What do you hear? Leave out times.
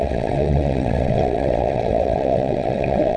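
Exhaled air bubbles from a scuba regulator, heard underwater.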